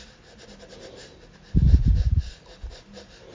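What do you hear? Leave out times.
Black Crayola crayon scratching across paper in quick shading strokes.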